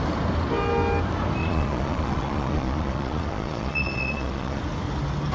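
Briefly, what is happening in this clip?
Steady street traffic: car engines running past.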